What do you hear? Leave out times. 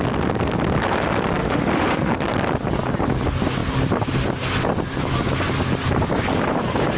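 Wind buffeting the microphone on the open deck of a pontoon ferry under way, with the boat's engine running at a steady hum underneath.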